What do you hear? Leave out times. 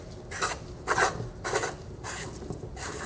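Dry rasping and scraping of a metal part being hand-threaded onto an AAC Tirant 9 suppressor tube.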